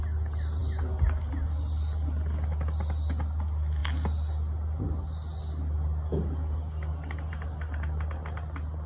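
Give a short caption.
Outdoor ambience.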